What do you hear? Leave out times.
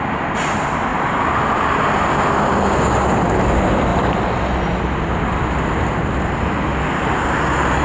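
Road traffic.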